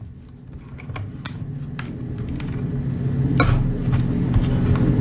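Small, sparse plastic clicks and taps as a plastic pry tool flips up a ribbon-cable connector's latch and the flat cable is handled, the sharpest click a little past halfway. Underneath, a low steady hum slowly grows louder.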